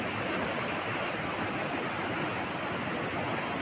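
A muddy flash-flood torrent rushing steeply downhill, making a steady, loud, dense rush of water.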